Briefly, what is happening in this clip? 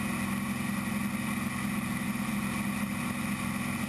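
Piston engine and propeller of a Zlin light aerobatic plane, heard from inside the cockpit. The engine runs at steady power in level flight, a loud, even drone with airflow noise and no change in pitch.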